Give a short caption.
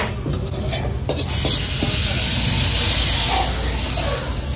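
Chicken 65 being stir-fried in a wok: a long metal ladle scrapes and clanks against the wok over sizzling oil.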